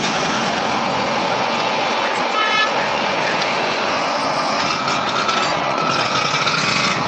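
Steady road traffic noise, with a vehicle horn tooting briefly about two and a half seconds in.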